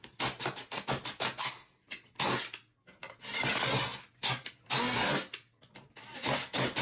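Cordless drill boring drainage holes through the bottom of a plastic solo cup. The bit grinds through the thin plastic in a string of short, rattling bursts, one hole after another.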